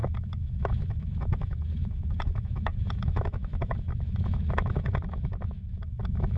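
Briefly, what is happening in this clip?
Vehicle driving fast over a rough, rocky dirt road, heard from inside the cab: a steady low rumble of engine and tyres with constant rattles and knocks as it runs over stones and bumps.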